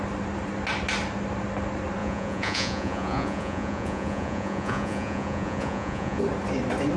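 Kitchen handling sounds: a handful of sharp clicks and knocks as a seasoning bottle and containers are picked up and set down, over a steady low hum.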